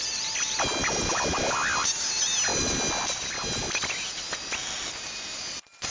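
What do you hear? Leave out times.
Reciprocating saw (Sawzall) running with a long blade, cutting through treated pine slats: a steady saw noise with squealing tones.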